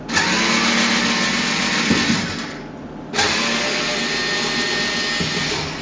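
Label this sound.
electric screwdriver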